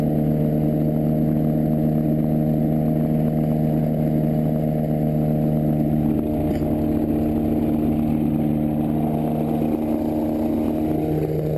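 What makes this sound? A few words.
aircraft engine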